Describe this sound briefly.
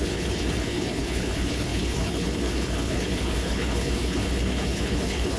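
Bosch front-loading washing machine running its wool cycle.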